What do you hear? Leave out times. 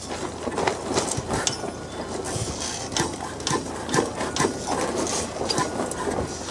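Irregular clicks and knocks of a Briggs & Stratton engine's flywheel and parts as it is rocked back and forth by hand to work it past a point where it jams.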